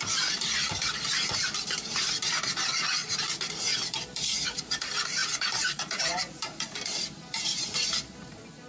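A spoon stirring and scraping chopped onions and carrots, now dusted with flour, around a stainless steel pot, with a light sizzle as the flour cooks into the onions. The stirring stops about eight seconds in.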